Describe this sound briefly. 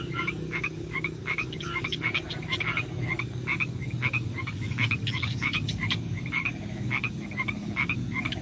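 Chorus of frogs croaking: many short calls repeating rapidly.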